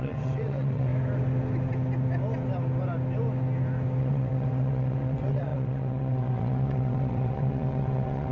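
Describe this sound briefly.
Combine harvester running steadily while harvesting alfalfa seed, heard from inside the cab: a loud, even drone with a strong low hum and overtones.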